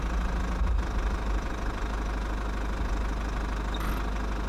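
A vehicle engine running steadily with a low rumble, and a brief louder bump about a second in.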